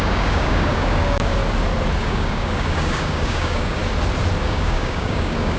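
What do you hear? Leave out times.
Wind rushing over a car-mounted camera's microphone, mixed with tyre and road noise from a moving car on wet asphalt.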